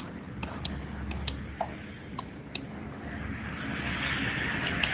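Computer mouse clicking: about a dozen sharp clicks, several in quick pairs. A hiss swells in from about three seconds in.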